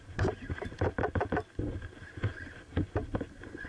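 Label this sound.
fishing handling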